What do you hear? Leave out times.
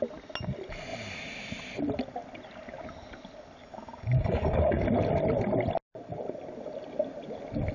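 Muffled underwater sound of a scuba diver breathing through a regulator.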